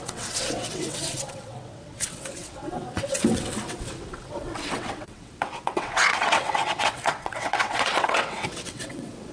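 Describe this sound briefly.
Cardboard phone box and its paperboard inserts being handled: sliding, scraping and rustling, broken by sharp clicks and taps as pieces are set down on a table.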